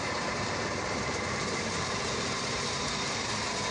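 Kerisik grinding machine running steadily, grinding toasted grated coconut into a dark paste.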